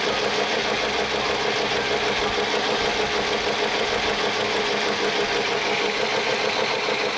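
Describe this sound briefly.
Mamod SL1 live-steam locomotive running fast with its wheels spinning free, its cylinders exhausting steam in a rapid, steady beat alongside the clatter of the motion. The upgraded reverser block is still leaking.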